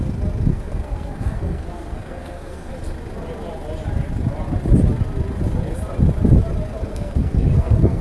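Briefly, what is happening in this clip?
Indistinct voices of people talking nearby, not close enough to make out words, over an uneven low rumble.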